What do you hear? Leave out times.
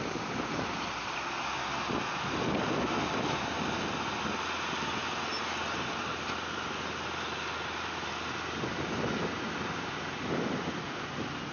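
Heavy diesel trucks crossing a railway level crossing: steady engine and road noise, with several louder swells as a loaded six-wheel dump truck works slowly over the rails.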